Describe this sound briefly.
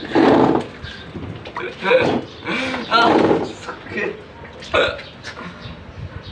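Boys' voices in short, separate bursts of talk or vocal sounds.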